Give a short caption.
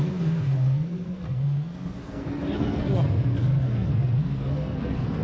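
Jet ski engines racing offshore, their pitch rising and falling again and again as the craft accelerate, turn and pass.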